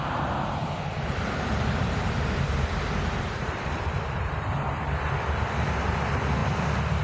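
Diesel coach bus engine running as the bus approaches, its low hum getting steadily louder, mixed with tyre noise from cars passing on the road.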